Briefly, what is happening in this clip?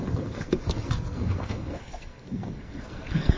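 Wind buffeting the microphone over the sound of water against the hull of a small boat at sea, with a few light handling knocks.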